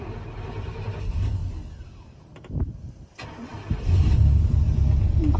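A 1997 Chevrolet C3500's 5.7-litre V8 being cranked by its starter and then firing about four seconds in, settling into a loud, steady run. This is its first start after sitting unused for months with the battery unhooked.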